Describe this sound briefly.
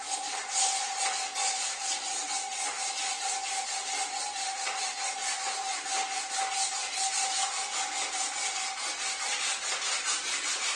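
Metal support rod of a stone sculpture being polished to re-shine it: a continuous rubbing against the metal, with a steady high hum underneath.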